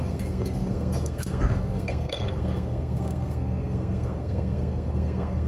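A few light clinks of tableware and a drinking glass at the table, the clearest two a little under a second apart near the middle, over a steady low hum.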